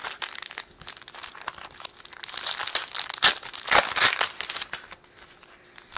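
Foil trading card pack wrapper crinkling and crackling as hands tear it open and crumple it, loudest in the middle.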